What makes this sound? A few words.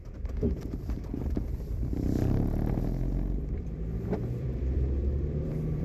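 car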